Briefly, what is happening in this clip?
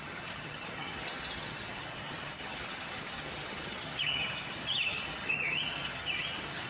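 Small birds chirping in short calls over a steady outdoor hiss.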